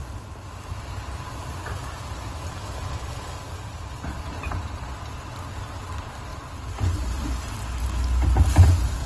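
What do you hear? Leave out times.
Onions, green chillies and ginger-garlic paste sizzling in hot oil in a clay pot, stirred with a wooden spatula.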